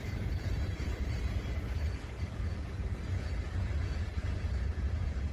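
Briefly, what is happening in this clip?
Passenger coaches of a departing train rolling past on the rails.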